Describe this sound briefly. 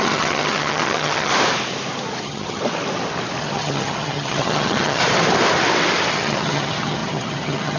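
Small Gulf of Mexico waves breaking and washing up the sand.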